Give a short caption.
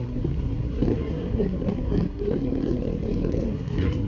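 Four-stroke enduro dirt bike's engine running under constantly changing throttle, heard from the rider's helmet, with frequent clattering knocks from the bike over rough ground.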